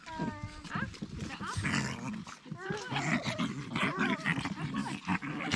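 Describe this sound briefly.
Small chihuahua-type dogs barking with short calls scattered through, mixed with people's voices.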